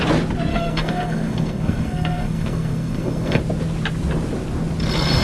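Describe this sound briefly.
Sailboat sheet winch being cranked with a winch handle.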